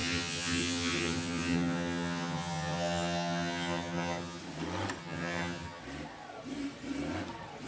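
Off-road 4x4's engine revving hard as it climbs a steep dirt bank, the pitch rising and falling, with spinning tyres throwing dirt. Over the last few seconds the revs come in short, choppy blips.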